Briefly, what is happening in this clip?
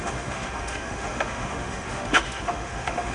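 International Harvester single-cylinder stationary gas engine running, its heavy flywheels turning, with a steady rhythmic clicking and clatter from the valve gear over a low rumble.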